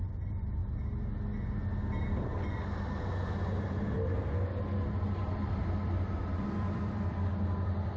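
Diesel locomotives of a CN freight train passing at close range: a loud, steady engine drone with a deep hum, mixed with the rumble of wheels on the rails.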